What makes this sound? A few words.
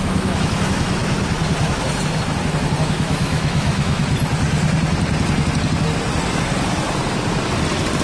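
bus engine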